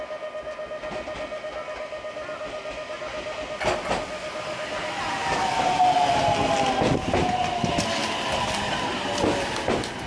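JR West 521 series electric train pulling in and braking. It gets louder about halfway through as the cars pass close by, with wheels clacking over rail joints and a whine falling slowly in pitch as the train slows.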